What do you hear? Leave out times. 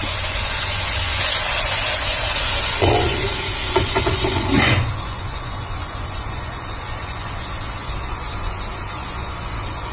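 Meat and sliced onions sizzling in a pan.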